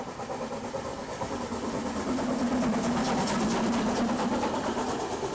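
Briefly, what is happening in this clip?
HSB narrow-gauge steam locomotive working hard at full throttle up the Brocken line, approaching and passing.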